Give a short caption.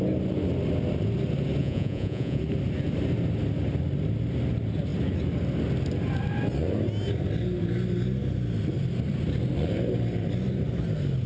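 RB20 inline-six engine of a Nissan S14 drift car, heard close up from the car's side. It revs up and down again and again under changing throttle through a drift run.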